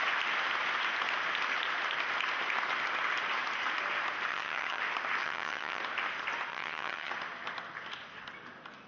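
A church congregation applauding. The applause is loud at first and dies away over the last few seconds.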